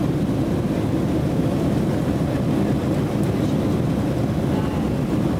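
Jet airliner's engines at takeoff thrust, heard from inside the passenger cabin as a steady, low noise of engines and rushing air while the plane lifts off the runway and climbs.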